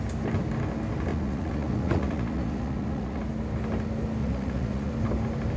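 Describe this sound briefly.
Double-decker bus in motion, heard from the upper deck: a steady engine drone over a deep road rumble, with small rattles and clicks.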